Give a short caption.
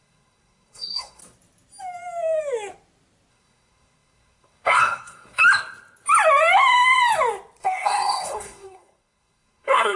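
Australian Labradoodle puppy howling and whining in a string of about six high cries, each sliding down in pitch.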